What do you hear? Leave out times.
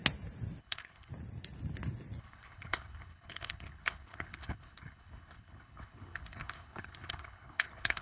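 Wood fire crackling in a stone fireplace, with irregular sharp pops throughout.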